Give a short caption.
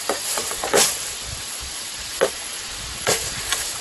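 Machete chopping. A few scattered strokes come first.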